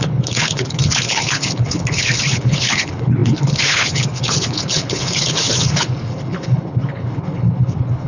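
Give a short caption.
Clear plastic bag and tissue-paper wrapping crinkling and rustling as a small package is unwrapped by hand.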